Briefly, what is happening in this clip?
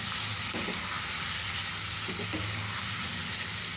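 Sliced tomatoes, onions, garlic and cashews sizzling in a nonstick kadai while a wooden spatula stirs them, with a few short knocks and scrapes of the spatula against the pan.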